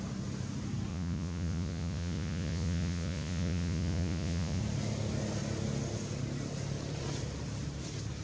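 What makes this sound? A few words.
vehicle engine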